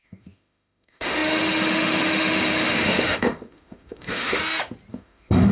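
Cordless drill running steadily for about two seconds as it bores a pilot hole into cured epoxy resin, stopping with a click. A shorter noisy burst follows, and a loud knock comes near the end.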